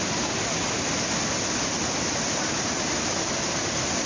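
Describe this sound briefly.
Athirappilly Falls on the Chalakudy River in flood, swollen by heavy rain: a loud, steady rush of churning white water.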